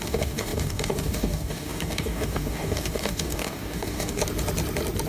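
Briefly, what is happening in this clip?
Irregular small clicks and scrapes of a wire being pushed into a DIN-rail spring-clamp terminal block held open with a screwdriver.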